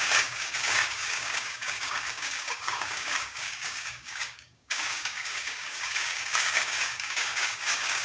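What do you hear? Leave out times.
Aluminium foil crinkling as it is spread and pressed by hand over a casserole dish, a dense crackle with a few brief pauses.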